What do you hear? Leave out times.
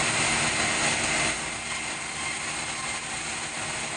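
Vertical band sawmill running steadily as its blade cuts through a durian log.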